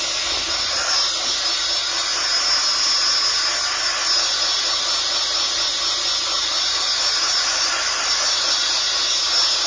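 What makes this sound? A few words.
heat gun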